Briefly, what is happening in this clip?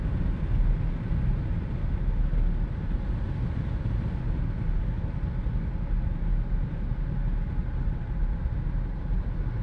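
Steady wind rush with road and engine rumble inside a Jeep Wrangler cruising with its windows down, even throughout with no sudden events.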